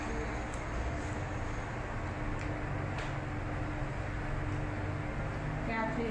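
Steady low background rumble with a faint hum, and a few faint, scattered clicks.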